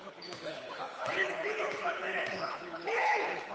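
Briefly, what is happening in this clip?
A basketball bouncing on a hardwood court during live play, mixed with voices calling out, echoing in a large sports hall.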